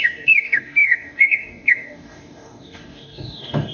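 Greater green leafbird (cucak ijo) singing a fast run of sharp, downslurred whistled notes, about four a second, for the first two seconds, then softer, scattered notes. A brief soft thud comes near the end.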